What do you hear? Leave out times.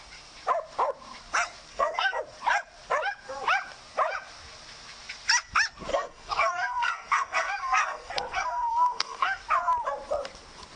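Small dogs barking.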